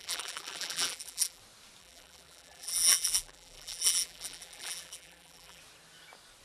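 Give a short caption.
Lightweight metal tent stakes slid back into their small fabric stake sack.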